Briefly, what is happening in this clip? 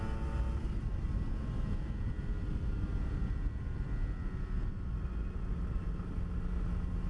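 Kawasaki Ninja RR 150's two-stroke single-cylinder engine through an aftermarket racing exhaust, running continuously as the bike is ridden.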